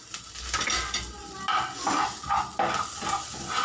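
A spatula stirring and scraping spices frying in ghee in a non-stick frying pan, in a series of sharp strokes over a steady sizzle.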